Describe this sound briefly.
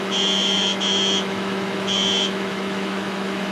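TRS-80 Model 16B's 8-inch floppy drive working through the XENIX install disk as it boots.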